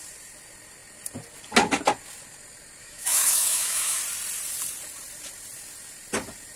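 Pancake batter sizzling as it is poured into a hot crepe pan, starting suddenly about three seconds in and fading away over a second or so. Before it come a few quick clattering knocks of the pan or ladle, and there is another single knock near the end.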